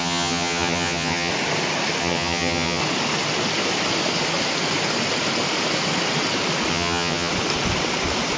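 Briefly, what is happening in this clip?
Creek water rushing over rocks at the lip of a waterfall: a steady hiss of running water.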